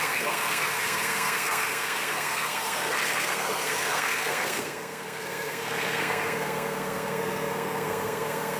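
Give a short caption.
CNC plasma cutter's torch cutting sheet steel, a loud, steady hiss of the plasma arc.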